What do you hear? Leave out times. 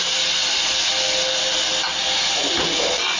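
Grated coconut and jaggery sizzling steadily in a hot pan with a little water just added, a metal spoon clicking against the pan a few times as the filling is stirred.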